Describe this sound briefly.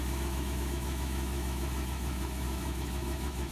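Low steady hum of the car and its newly wired intercooler pump.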